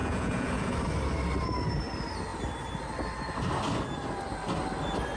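Caterpillar 992C wheel loader's diesel engine running with a steady low rumble as it tips a bucket of soil into a dump truck, with thin high whines over it and a sharp knock about three and a half seconds in.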